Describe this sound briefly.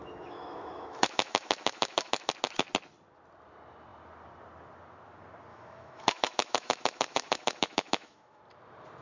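Evanix Max .25-calibre bullpup PCP air rifle firing.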